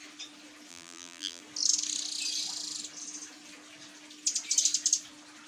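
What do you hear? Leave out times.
Caged blue nuthatch calling in four short bursts of rapid, high-pitched trilling notes, with a few fainter single chirps between them. A faint steady hum sits underneath.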